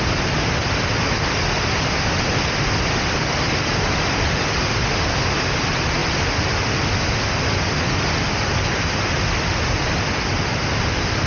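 Wide waterfall pouring over a rock ledge into a pool close by: a steady, dense rush of falling water.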